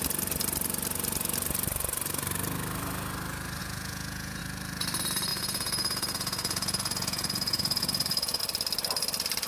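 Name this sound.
jackhammer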